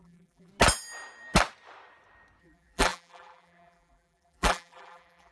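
Four pistol shots from a Smith & Wesson M&P22c .22 rimfire pistol, the first two close together, then two more spaced about a second and a half apart. Each shot is answered by the clang of a struck steel plate, and after the first hit a plate rings on for about two seconds.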